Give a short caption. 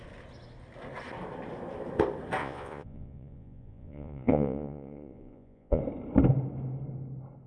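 Skateboard wheels rolling on smooth concrete, with repeated sharp tail pops and the board slapping and clattering down as flip tricks are tried over and over.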